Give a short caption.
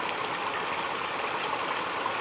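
Water pouring from a bamboo spout onto rocks and babbling through a shallow rocky stream: a steady, unbroken splashing and trickling.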